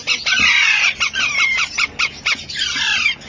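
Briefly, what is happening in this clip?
Young ringneck parakeet chicks squawking.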